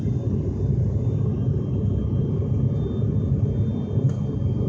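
Steady drone of an ATR twin-turboprop airliner's engines and propellers heard from inside the cabin in flight, with a faint steady high whine above it. One faint click about four seconds in.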